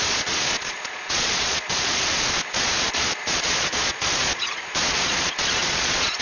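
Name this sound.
airbrush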